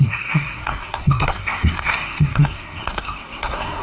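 Irregular sharp knocks and dull thuds, about two a second, from chimpanzees handling and striking hard-shelled baobab fruits on a tree branch.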